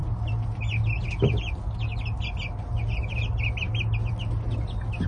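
Young chickens peeping, a rapid string of short high calls several times a second, over a steady low hum, with one light knock about one and a half seconds in.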